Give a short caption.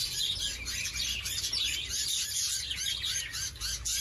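A flock of budgerigars chattering: many short, high chirps overlapping in a continuous warble.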